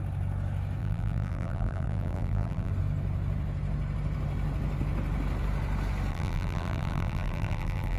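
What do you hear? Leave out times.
Komatsu D20P bulldozer's diesel engine running steadily, a low even hum whose pitch shifts slightly now and then.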